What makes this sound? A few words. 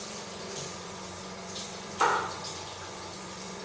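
running water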